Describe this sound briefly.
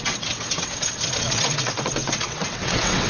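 A boat motor hums steadily under irregular clicking and rattling of fishing gear on deck.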